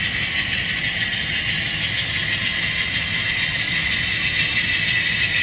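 Model Texas and Pacific GP9 diesel locomotive pulling a freight train along the layout track: a steady whir over a low rumble, growing slightly louder as it comes closer.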